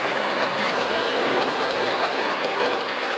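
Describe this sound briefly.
G-scale model train running on its track.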